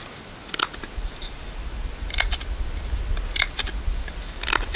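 Knife blade cutting into a bow-drill fire board to shape its notch: four sharp clicks of the blade in the wood, a second or so apart, over a faint low rumble.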